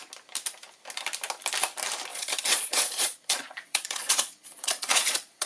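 Kraft wrapping paper crinkling and tearing as a taped package is pulled open by hand. A dense run of sharp crackles, heaviest near the end.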